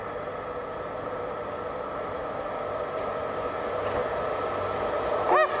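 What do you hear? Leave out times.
Electric locomotive of Croatian Railways approaching along the track, its running noise growing steadily louder.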